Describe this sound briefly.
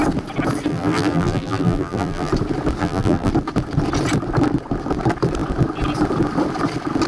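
Santana 525 sailboat under way: water rushing along the hull and wind on the action camera's microphone, a steady noise with scattered clicks and knocks.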